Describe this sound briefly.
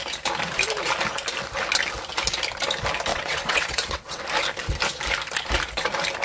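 Mussels in their shells being stirred in a pot with a wooden spatula: a dense, continuous clatter of shells clacking against each other and the pot.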